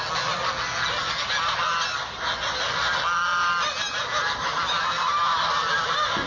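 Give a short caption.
A flock of domestic geese honking without a break, many calls overlapping, as the agitated birds squabble among themselves.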